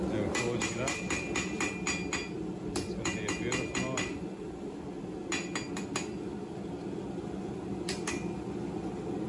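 Blacksmith's hammer striking a red-hot carbon-steel railway-spike blade on an anvil, in quick runs of ringing blows about four a second: eight or so, a short pause, about seven more, then three or four, and a last pair near the end. A steady low rumble runs underneath.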